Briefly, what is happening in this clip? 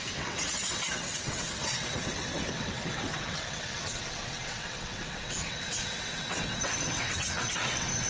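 Steam locomotive backing a short passenger train at slow speed.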